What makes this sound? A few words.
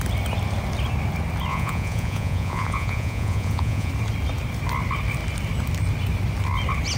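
frog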